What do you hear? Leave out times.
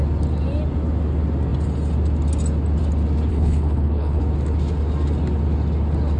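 Loud, steady low drone of an airliner cabin in flight: engine and airflow noise that holds unchanged throughout, with faint voices in the background.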